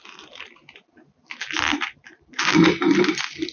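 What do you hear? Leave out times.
Plastic wrapping crinkling and rustling in quick strokes as a softbox's aluminium speed ring and its thin rods are unpacked and handled, with a few dull knocks as the parts are moved.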